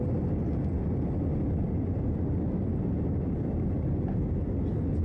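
Jet airliner's engines and airflow heard inside the cabin during the climb just after takeoff: a loud, steady rushing noise. A short single tone sounds at the very start.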